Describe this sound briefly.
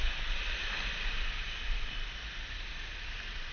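Riding noise from a bicycle in city traffic: wind rumbling steadily on the microphone over a continuous hiss of tyres and passing vehicles.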